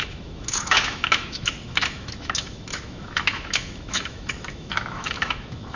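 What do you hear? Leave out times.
Brass AR-15 rifle cartridges clinking as they are grabbed by the handful from a wooden tray and set one after another into a wooden speed-loader rail: a fast, irregular run of metallic clicks and clinks.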